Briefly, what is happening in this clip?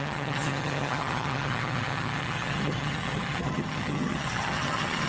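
John Deere 5100M tractor's turbocharged four-cylinder diesel engine running steadily while the front loader is raised and lowered.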